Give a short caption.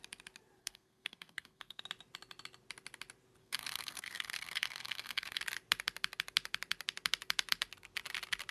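Akko ACR Pro Alice Plus mechanical keyboard with SAL-profile keycaps typed on in fast runs of keystrokes.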